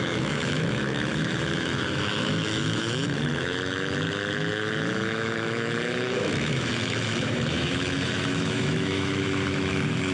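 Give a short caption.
Several stock compact-car engines revving up and down together, the pitch of each rising and falling as the derby cars accelerate and back off.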